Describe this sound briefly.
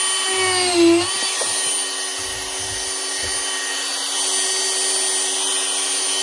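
Dremel rotary tool running at high speed, its steady whine dipping in pitch each time the bit bites into the wood and grinds, about a dozen times.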